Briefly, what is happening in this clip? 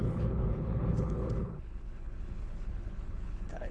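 Road and engine noise inside a moving car's cabin, a steady rumble.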